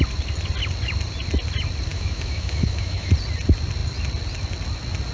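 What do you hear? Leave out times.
Rio Grande wild turkeys gobbling faintly.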